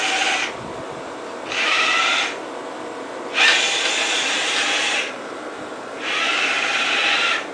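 Scribbler robot's geared drive motors whirring in four short runs, with pauses of about a second between, as the robot drives and turns in stages. A sharp click opens the third and longest run.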